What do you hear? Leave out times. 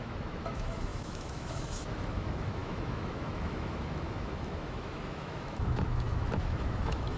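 Kitchen knife chopping on a plastic cutting board: a run of quick sharp taps as a potato is cut, a quieter stretch.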